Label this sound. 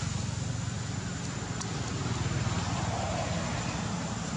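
vehicle engine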